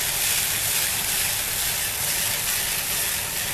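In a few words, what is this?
batter sizzling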